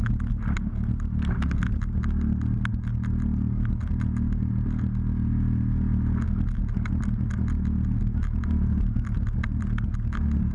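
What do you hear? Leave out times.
Kayak running fast through a choppy sea: a loud, steady low rumble, with constant splashing and slapping of spray off the bow.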